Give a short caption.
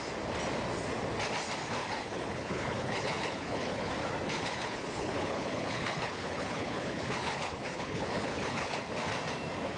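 Cars of a piggyback freight train, truck trailers on flatcars, rolling past close by: a steady loud rumble of steel wheels on rail with repeated clacks as the wheels cross rail joints.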